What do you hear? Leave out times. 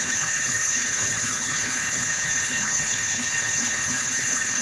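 Small bench lathe running steadily with a high whine and hiss while sandpaper is pressed against the spinning awl handle.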